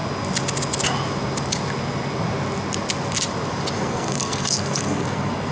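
Small paring knife cutting a peeled onion held in the hand: quiet, scattered crisp clicks and snips as the blade bites through, some in quick clusters, over a steady low studio hum.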